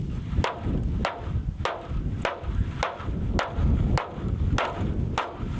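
Hammer repeatedly striking a clear Tuftex corrugated polycarbonate panel in a hail-resistance test: about ten sharp, evenly spaced hits, a little more than one a second and a half apart each, without the panel breaking.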